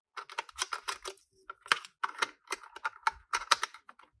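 Irregular plastic clicks and taps as a battery cover is fitted into place on the back of a plastic desk calculator, with one sharper, louder click near the end.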